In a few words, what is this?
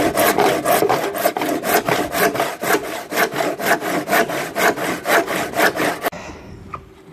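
hand saw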